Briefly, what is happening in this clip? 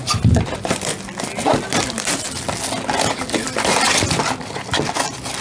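Wrappers of basketball trading card packs being torn open and crinkled by hand, a dense run of irregular crackles.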